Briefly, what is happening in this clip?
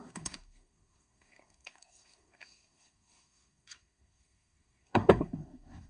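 Handling noise from a Daisy Avanti 753 air rifle being reassembled: scattered clicks, rubs and light knocks of the metal action and lever against the workbench.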